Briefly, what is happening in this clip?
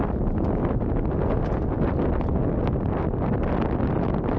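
Wind buffeting the action camera's microphone: a steady, dense rumble that covers everything else.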